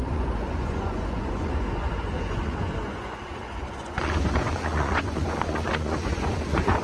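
A vehicle driving on a paved road: steady engine and road noise with wind on the microphone. A little past halfway the sound jumps louder, and wind buffets the microphone in gusts.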